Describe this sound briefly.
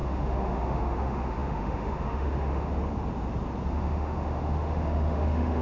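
Road traffic.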